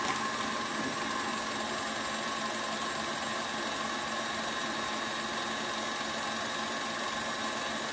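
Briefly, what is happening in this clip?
KitchenAid Classic stand mixer running with a steady hum, its beater turning through dry, powdery bath bomb mix.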